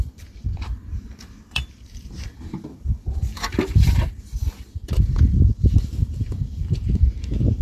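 A tool scraping and knocking in a metal basin of wet mortar, with scattered clinks and knocks, over an uneven low rumbling.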